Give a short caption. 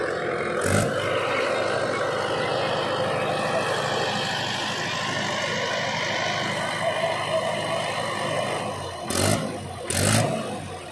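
Mahindra 575 DI tractor's diesel engine running and revving.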